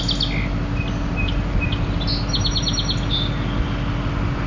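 A songbird trilling twice, a quick run of repeated high notes at the start and again about three seconds in, with a few short high chirps between, over steady low outdoor background noise.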